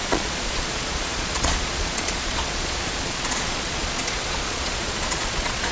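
Scattered faint clicks of a computer mouse and keyboard over quiet room hiss, as mesh rings are Alt-clicked and scaled.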